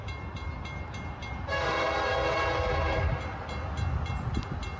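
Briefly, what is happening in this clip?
Diesel locomotive horn of an approaching RJ Corman SD70M sounding for a grade crossing: three blasts, each louder than the last, the third the longest and loudest. Under it runs a low rumble and a steady ringing from the crossing signal.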